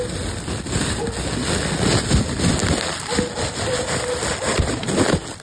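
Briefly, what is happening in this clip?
Packaging rustling and crinkling as potted plants are handled and unpacked from a parcel, with scattered clicks and knocks.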